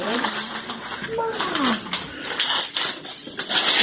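Children's voices murmuring over the crackle and tearing of wrapping paper as a present is unwrapped.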